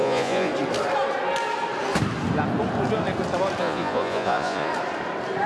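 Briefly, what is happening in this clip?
Roller hockey play in an indoor rink: repeated sharp clacks of sticks striking the hard ball, and the ball hitting the floor and boards, over the murmur and calls of spectators in a large hall.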